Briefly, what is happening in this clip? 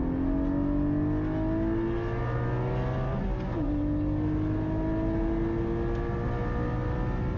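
A Porsche Cayman GT4's naturally aspirated flat-six, heard from inside the cabin at full acceleration on a race track.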